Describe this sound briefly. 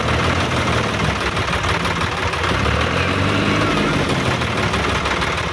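Sonalika DI-50 RX tractor's diesel engine running steadily, hitched to a loaded tipper trailer.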